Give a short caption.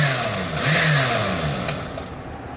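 Countertop jar blender blending a green smoothie.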